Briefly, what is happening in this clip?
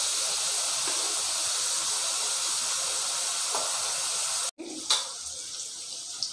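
Sliced mushrooms sizzling in mustard oil in a steel kadai, a steady hiss as they cook in the water they have let out.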